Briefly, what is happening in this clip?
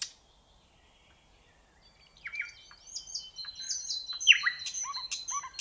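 Nightingale singing.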